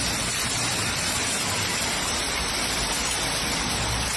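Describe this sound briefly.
Steady hiss of heavy rain over rushing floodwater.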